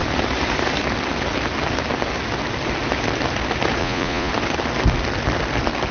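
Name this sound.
rain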